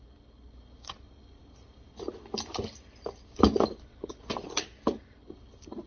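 Handling of dog leashes and a harness in a fabric box: nylon webbing rustling and metal buckles and snap hooks clinking. A single click about a second in, then a busy stretch of rustles and clinks from about two seconds in, loudest near the middle.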